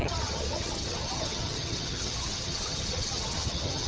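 Cicadas droning in leafy summer trees: a steady high-pitched hiss, with a few faint chirps over it.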